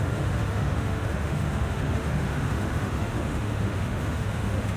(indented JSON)
{
  "title": "Palais de la Dynastie, Kunstberg, Brussel, Belgique - Fountain",
  "date": "2022-06-15 15:04:00",
  "description": "Trams and cars nearby.\nTech Note : Ambeo Smart Headset binaural → iPhone, listen with headphones.",
  "latitude": "50.84",
  "longitude": "4.36",
  "altitude": "63",
  "timezone": "Europe/Brussels"
}